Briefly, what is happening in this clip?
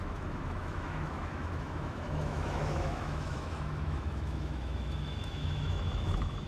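Small-block Chevy V8 in a 1962 Cadillac Sedan DeVille running steadily as the car rolls slowly, heard from inside the cabin with road and traffic noise.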